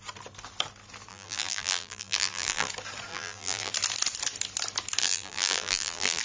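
Thin clear plastic packaging crinkling as hands handle an action figure wrapped in it and work it loose. The crinkling is sparse at first, turns dense from about one and a half seconds in, and stops just before the end.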